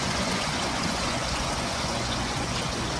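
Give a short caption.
Model InterCity 125 train running along garden track: a steady rushing rumble of wheels on rail with a low hum.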